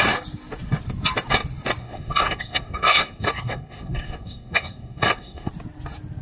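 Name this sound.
hammer on metal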